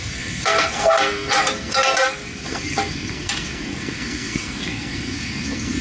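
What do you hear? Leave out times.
Steel fire-pit parts clanking together as the perforated honeycomb cage is set onto the hexagonal base.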